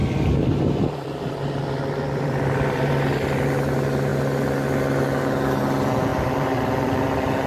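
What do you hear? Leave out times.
Helicopter passing overhead, its engine and rotor giving a steady drone.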